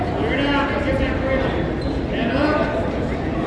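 Indistinct voices of spectators and coaches echoing in a gymnasium: overlapping chatter and calls, none of them clear words.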